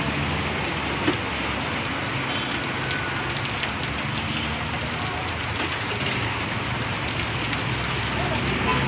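Heavy rain falling steadily, a dense hiss of drops pattering on surfaces, with one sharp knock about a second in.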